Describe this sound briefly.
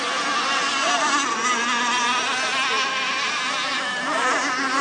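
Several gas-powered RC hydroplane racing boats running flat out at once, their small two-stroke engines whining together with pitches that waver up and down as they race the course.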